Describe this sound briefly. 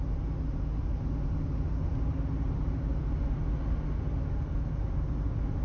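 Steady in-cabin highway noise of a 1996 Ford Thunderbird at cruising speed.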